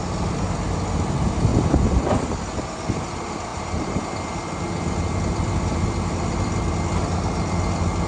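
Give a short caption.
International DT466 diesel engine running at idle while the truck's hydraulic outriggers are extended and lowered.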